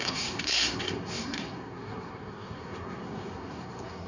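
Handling noise from gloved hands working over damp skin with a disposable wipe: a handful of brief, scratchy rustles in the first second and a half, the loudest just before a second in, then only a steady low background hum.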